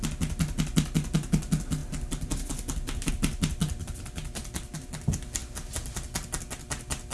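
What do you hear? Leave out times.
Hacking tapotement massage: the edges of loose-fingered hands chopping over and over on bare shoulders and upper back, a fast, even stream of soft, dull thuds.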